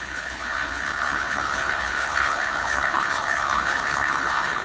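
Cordless power tool spinning a 10 mm socket on an extension, running down a headlight mounting bolt with a steady whir that cuts off suddenly at the end.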